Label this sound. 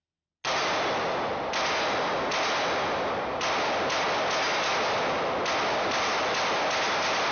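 rifle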